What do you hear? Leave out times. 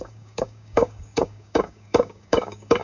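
Raw beef being cut on a wooden chopping board.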